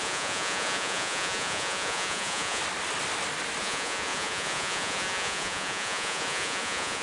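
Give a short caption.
Heavy downpour in a flash rainstorm, rain pouring steadily onto a flooded concrete driveway and yard with a constant hiss and splash.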